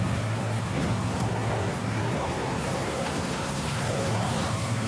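Tap water pouring and splashing into a stainless steel sink full of live ayu (sweetfish) as they are grabbed by hand. The hiss brightens from about three seconds in, when the water runs over the handful of fish. A steady low hum runs underneath.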